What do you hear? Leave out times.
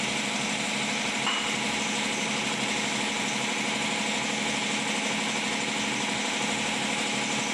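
Steady mechanical hum and whir of UPVC window-fabrication machinery running.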